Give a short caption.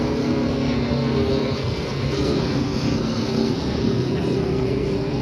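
Boeing 787-9's twin turbofan engines running at takeoff power during the takeoff roll, heard from a distance: a steady, continuous noise with a low hum of several steady tones under it.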